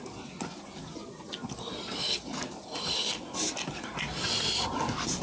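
Two people eating rice and curry with their hands: wet chewing and lip-smacking in short, irregular bursts, with fingers mixing rice on steel plates.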